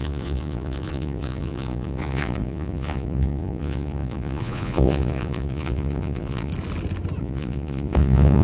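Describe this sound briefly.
Fireworks going off.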